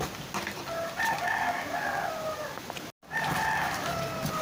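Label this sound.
rooster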